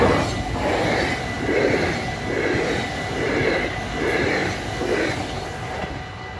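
An NS VIRM double-deck electric train passing close by at speed, its wheels and bogies giving a rhythmic rumble of a little more than one beat a second as the coaches go past, fading near the end. The level crossing's warning bell rings steadily underneath and stops shortly before the end.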